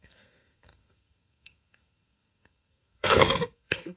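A man's loud throat outburst, a cough or burp, about three seconds in, lasting half a second, with a short second one just before the end. Before it there are only a few faint clicks.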